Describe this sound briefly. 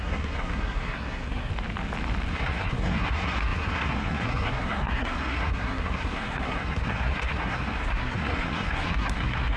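Steady crackling noise of bicycle tyres rolling through fresh snow, with a low rumble of wind on the microphone from riding.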